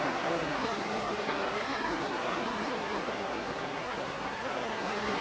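Small waves washing onto a sandy beach: a steady hiss of water.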